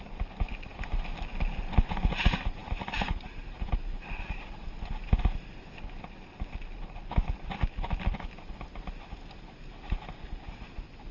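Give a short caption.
Mountain bike riding down a dirt singletrack: irregular knocks and rattles as the bike jolts over bumps, over a steady low rumble of tyres and wind.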